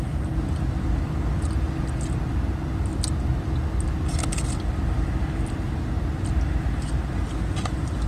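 Steady low rumble and hum inside a parked car's cabin, with a few small clicks and rustles, the loudest about three and four and a half seconds in.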